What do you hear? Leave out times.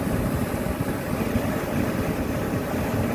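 Whitewater rushing steadily down a narrow concrete channel.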